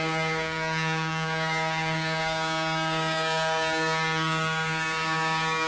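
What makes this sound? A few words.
ship horn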